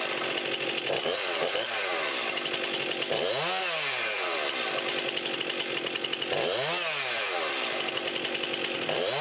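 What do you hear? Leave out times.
Brand-new Stihl MS261 C chainsaw's two-stroke engine revved again and again without cutting.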